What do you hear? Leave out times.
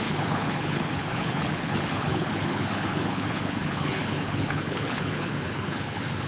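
Steady low rumble of motor traffic, even throughout, with no distinct events.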